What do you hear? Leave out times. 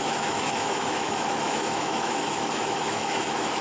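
Hydraulic chopped-hay bagging baler running: a steady machine hum with a few constant tones over a wide hiss, from its electric motor and hydraulic pump.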